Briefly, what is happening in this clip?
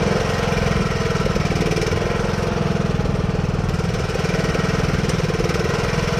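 Huskee riding lawn tractor's single-cylinder engine running steadily on its first test run after its carburetor was cleaned and refitted.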